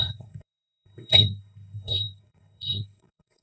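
Touch-control beeps from a Defy glass-ceramic electric hob as its power level is stepped up by finger presses: four short, high beeps, one per press, the second slightly louder.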